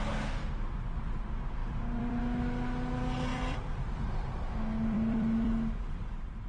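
Tuned BMW F90 M5's twin-turbo V8 running hard, loud and continuous, with a steady engine note that holds in three stretches. The sound fades away near the end.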